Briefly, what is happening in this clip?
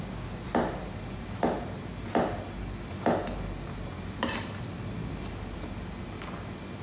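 Kitchen knife chopping carrot on a wooden cutting board.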